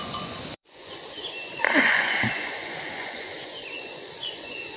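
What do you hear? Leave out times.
A herd of goats on the move, bleating now and then over a steady rushing background.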